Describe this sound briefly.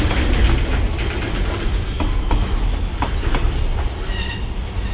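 A freight train hauled by an EH500 electric locomotive rolling past in a steady rumble, with wheels clicking over rail joints.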